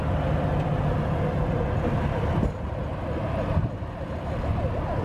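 Heavy truck engine running as a prime mover hauls a low-bed trailer loaded with a metro rail coach, a steady low rumble. From about the middle on, a tone wavers quickly up and down over it.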